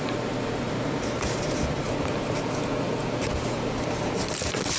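Steady background hiss with a couple of faint handling clicks, then about a second of loud crinkling of plastic packaging near the end as the gift box is handled.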